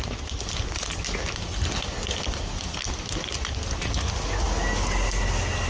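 Crackling, rustling footsteps through wet grass and shredded conifer mulch, with scattered sharp clicks over the first few seconds. A faint high steady tone comes in near the end.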